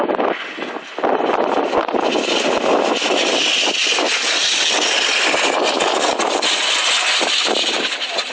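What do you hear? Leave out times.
Wind buffeting the microphone in gusts, over a two-cylinder veteran car engine running as the car drives past and away, with indistinct voices mixed in.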